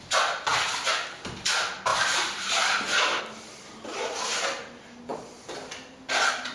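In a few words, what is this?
plastering trowel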